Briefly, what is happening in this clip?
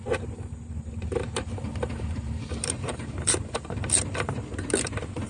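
Scattered light clicks, taps and small metallic knocks of hands and tools working a throttle body loose in an engine bay, over a steady low hum.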